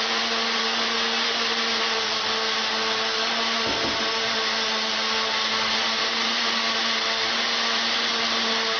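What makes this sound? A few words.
blender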